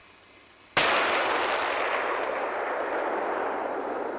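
A single hunting rifle shot about a second in: a sharp crack followed by a long echo that slowly fades.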